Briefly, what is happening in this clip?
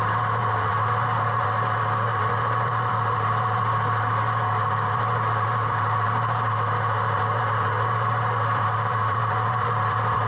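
Tractor engine running at a steady speed, with the Oliver 356 sickle-bar mower cutting roadside grass on its newly made wooden pitman arm.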